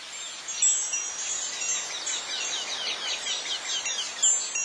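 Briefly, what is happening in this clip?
Wind chimes tinkling in loose clusters, with a few louder strikes now and then, over a soft background hiss.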